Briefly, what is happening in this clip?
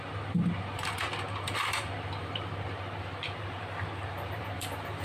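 Wooden chopsticks clicking against a wok while pork bones blanch in hot water, over a steady low hum.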